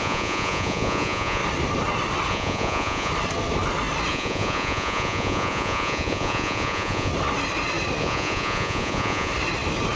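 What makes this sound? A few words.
train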